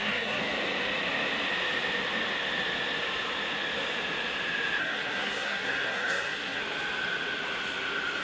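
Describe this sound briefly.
Inside a metro car as the train slows: a steady rolling rumble with a whine that slides slowly down in pitch as it brakes into a station.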